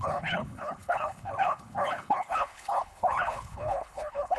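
Beagles baying in short, rapid, overlapping bays, several a second, as the pack runs a rabbit's scent trail.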